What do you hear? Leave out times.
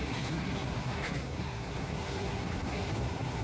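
Road traffic of passing diesel dump trucks and motorbikes, a steady engine rumble.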